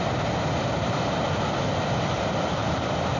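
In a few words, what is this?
ocean surf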